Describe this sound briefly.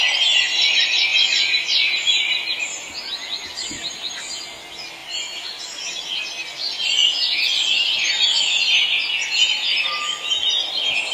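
Many small birds chirping and twittering in a dense, continuous chorus that swells and fades.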